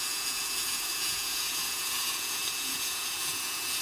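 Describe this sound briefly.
Sandblasting in a blast cabinet: the steady hiss of the blast gun over a steady humming drone. The hum's pitch changes abruptly several times.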